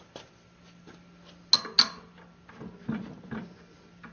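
Two sharp metallic clicks about a quarter second apart, then a few softer knocks, as a McCormick-Deering 3 hp hit-and-miss engine is rolled over slowly by hand at its flywheel.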